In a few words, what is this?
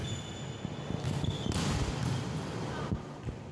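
volleyball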